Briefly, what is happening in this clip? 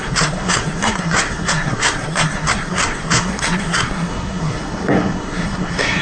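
Wooden pepper mill being twisted to grind pepper.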